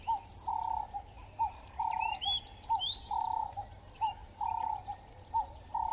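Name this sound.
frog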